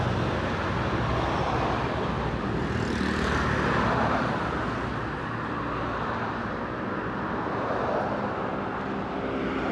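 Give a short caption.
Road traffic close by: motor vehicles passing one after another in swells.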